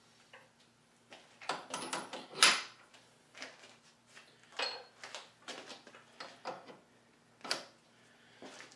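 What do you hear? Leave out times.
Metal parts of a South Bend 13-inch lathe's cross-slide dial assembly and ball crank handle clinking and knocking as they are handled and fitted onto the screw shaft.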